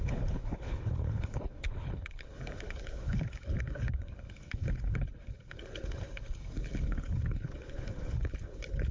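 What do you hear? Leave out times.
Underwater sound picked up by a diver's camera: muffled water rushing and gurgling.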